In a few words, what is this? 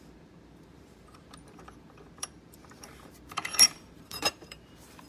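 file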